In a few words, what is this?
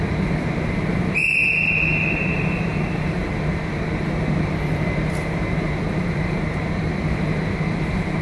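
whistle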